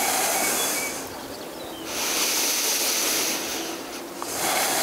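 A person breathing slowly and audibly close to the microphone: three long, soft, hissing breaths.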